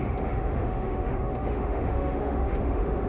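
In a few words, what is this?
diesel locomotive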